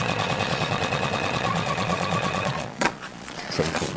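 Domestic electric sewing machine stitching a seam at speed, a fast, even run of needle strokes that stops just under three seconds in. A single click follows about a second later.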